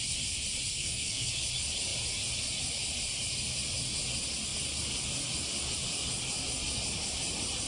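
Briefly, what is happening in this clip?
Chorus of cicadas singing loudly from roadside trees, a dense high-pitched buzz.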